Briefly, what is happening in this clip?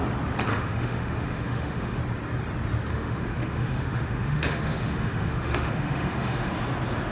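Burpees on a concrete floor.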